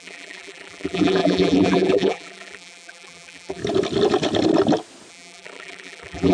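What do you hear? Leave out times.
Rhythmic breathing of the swimmer carrying the camera, heard underwater.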